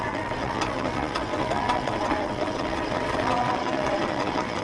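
Homebuilt Gingery metal lathe running under power, its boring bar spinning and cutting inside a cast aluminium tailstock as the lead screw drivetrain feeds it: a steady mechanical whir.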